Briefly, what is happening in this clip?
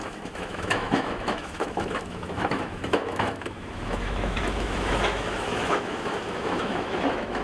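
Heavy earthmoving work on rocky fill.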